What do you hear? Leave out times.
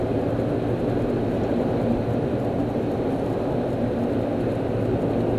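Inside a car cruising at freeway speed: a steady low drone of engine and road noise.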